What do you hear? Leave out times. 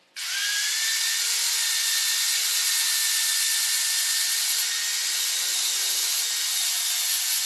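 Electric angle grinder grinding steel in three runs, each with a steady high whine.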